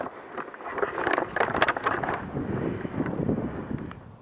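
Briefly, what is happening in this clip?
Snow crunching and clothing and gear rustling as a player moves through deep snow.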